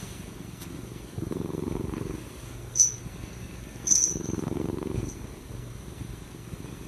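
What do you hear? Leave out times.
Domestic cat purring steadily while being stroked.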